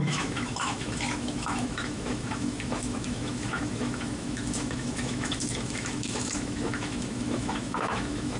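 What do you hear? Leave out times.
Close-miked eating of crispy lemon pepper chicken wings: wet chewing and lip smacking with many scattered sharp clicks.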